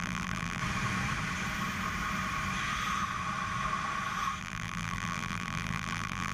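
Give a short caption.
Loud steady rush of wind over a helmet camera during a wingsuit flight.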